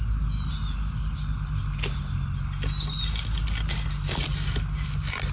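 Digging in soft soil and dry bamboo leaf litter to unearth bamboo shoots: scraping and rustling with several sharp strikes, most of them in the second half. Faint bird chirps can be heard near the start.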